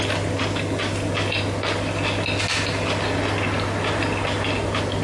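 Irregular light clicks and ticks of a metal fork against a glass plate while picking at a salad, the loudest a little under two and a half seconds in.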